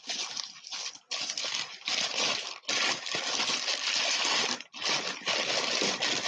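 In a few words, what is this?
packing paper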